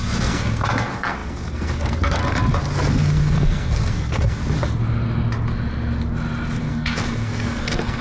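Plastic trash bags crinkling and rustling, with cardboard knocking, as hands dig through the trash in a dumpster. The handling comes in irregular bursts over a steady low hum.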